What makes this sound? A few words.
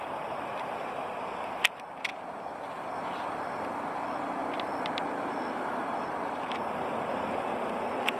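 vehicle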